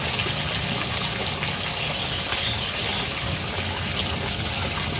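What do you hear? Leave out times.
Roosters crowing several times over a steady trickle of running water.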